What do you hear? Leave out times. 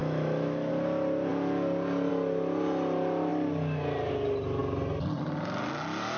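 Off-road 4x4's engine revving, its pitch rising and falling as it works.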